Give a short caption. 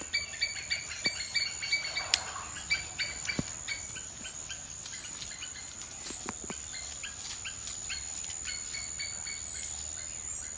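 Outdoor garden ambience: a steady, high-pitched insect drone throughout.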